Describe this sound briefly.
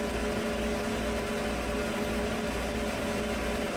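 GM 5.3-litre V8 idling steadily at about 560 rpm, a low uneven rumble under a steady hum.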